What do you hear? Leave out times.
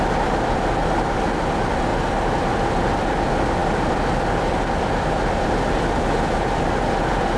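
Diesel locomotive engine running steadily with a droning hum, heard in two edited clips.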